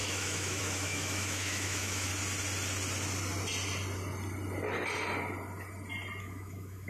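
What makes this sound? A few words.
bowl feeder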